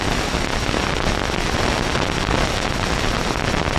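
Hiss and scattered irregular crackles and pops of an old optical film soundtrack, with no clear engine or rotor sound.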